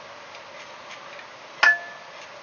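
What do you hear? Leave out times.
A pair of 30 lb metal dumbbells clinking together at the top of overhead presses.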